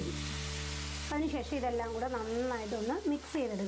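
Black chickpeas sizzling as they fry in oil and spice masala in a nonstick pan, with a spatula stirring them near the end. A voice talks over the sizzle from a little over a second in.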